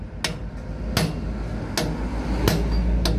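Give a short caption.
Steel hammer striking a punch held against a truck's wheel hub nut.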